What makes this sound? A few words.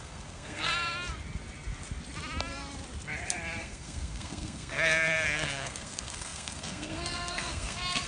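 sheep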